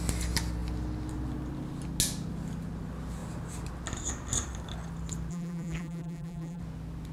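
Light clicks and metallic clatter of hand-tool work, handling a ratcheting crimper and a ring terminal on a wire, with one sharper click about one and a half seconds in. A steady low machine hum runs underneath.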